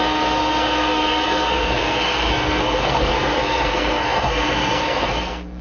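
Electric hand mixer running steadily with a whirring hum as it beats flour into milk batter, then switched off about five and a half seconds in.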